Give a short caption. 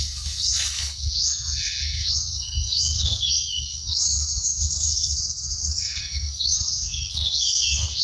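Forest ambience.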